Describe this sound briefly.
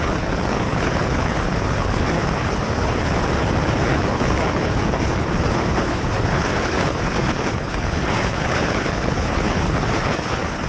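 Wind buffeting the microphone of a moving motorcycle, with the engine and road noise underneath, loud and steady.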